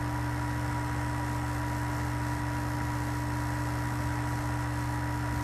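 Steady hiss of an Iwata airbrush spraying acrylic paint, over a constant hum from the air supply.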